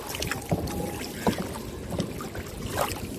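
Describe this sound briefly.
Kayak paddle strokes dipping and splashing in the water at an uneven rhythm, over wind rumbling on the microphone.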